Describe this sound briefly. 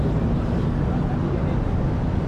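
Steady city traffic noise, a constant rumble of cars and other vehicles on a busy road.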